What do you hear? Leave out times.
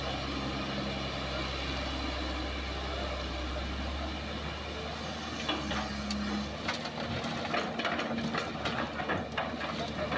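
Diesel engines of a Kobelco hydraulic excavator and a dump truck running steadily.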